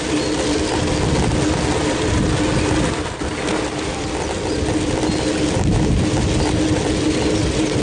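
Wind rumbling on the microphone of a moving bicycle, coming in gusts, over a steady low hum, as a minivan passes close alongside. A few faint bird chirps.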